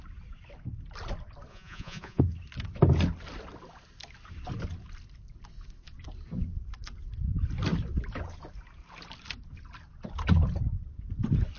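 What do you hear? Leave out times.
Small outrigger boat at sea: wind rumbling on the microphone and water slapping against the wooden hull, with irregular sharp knocks against the boat.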